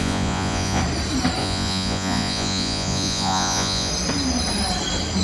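TER multiple unit moving along a station platform, its wheels squealing on the rails in steady high tones over a low running hum.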